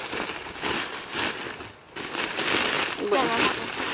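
Woven plastic fertilizer sack crinkling and rustling as hands dig into it to scoop out fertilizer, with a short break about halfway through.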